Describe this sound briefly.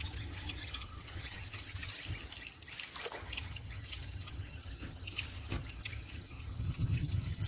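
A carp being played on rod and reel.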